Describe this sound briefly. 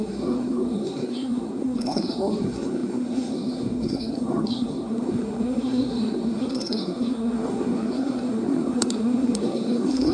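White wagtail (black-backed subspecies) singing: short, quick chirps that sweep downward, strung together in runs throughout, over a steady low hum.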